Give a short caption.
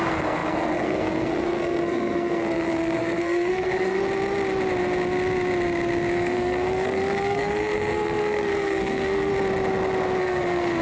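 FPV quadcopter's electric motors and propellers whining, heard from the camera on board, the pitch rising and falling with the throttle.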